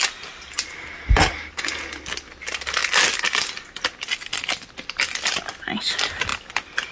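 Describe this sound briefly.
Thin clear plastic parts bags being handled, crinkled and torn open. Scattered crackles come first.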